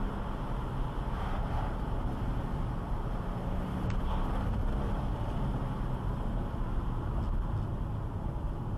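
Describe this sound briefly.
Car driving at steady speed, heard from inside the cabin.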